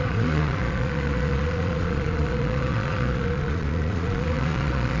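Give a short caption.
Ski-Doo Expedition Xtreme snowmobile engine running under way on a trail, its revs rising and falling with the throttle.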